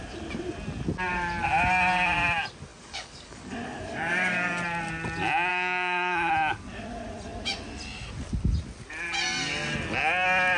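Sheep bleating: three bouts of wavering bleats, the loudest and longest about five seconds in.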